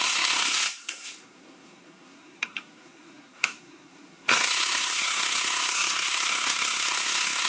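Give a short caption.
Cordless impact gun hammering as it spins a nut on a length of all-thread, drawing the bearings out of a Porsche 928 torque tube.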